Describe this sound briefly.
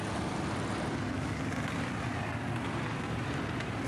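V8 dirt-track stock cars racing together on the oval, a loud, steady engine drone.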